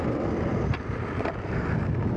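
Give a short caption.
Skateboard wheels rolling over rough street pavement, with sharp clacks of boards popping and landing.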